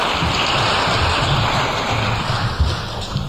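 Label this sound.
applause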